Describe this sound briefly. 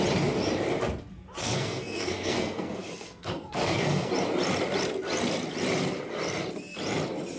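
Electric RC drift car (Exceed RC Drift King) running across a hardwood floor, its motor and gears whirring in bursts as the throttle is opened and let off, with short breaks between bursts.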